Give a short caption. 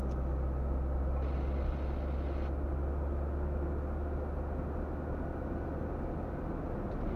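Inside a moving car: the steady low drone of engine and tyres on the road, with a few brief knocks.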